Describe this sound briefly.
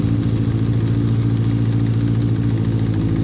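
Freshly rebuilt Yamaha FZ1 Fazer inline-four engine running at a steady idle just after firing up on its starter.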